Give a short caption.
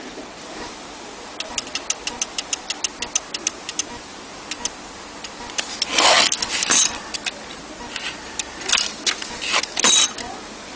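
Brass key-wound pendulum clock movement ticking steadily.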